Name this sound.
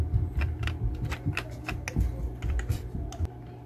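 screwdriver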